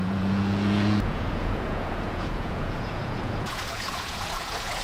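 A low, steady engine hum that stops about a second in. Later, water trickles and splashes steadily through the old wooden gates of a canal lock, which are leaking.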